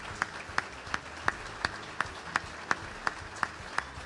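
An audience clapping in unison, a steady rhythm of about three claps a second, over a wash of looser applause.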